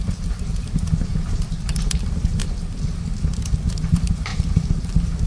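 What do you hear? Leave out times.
Wood fire in a fireplace crackling, with scattered sharp pops at irregular moments over a steady low rumble.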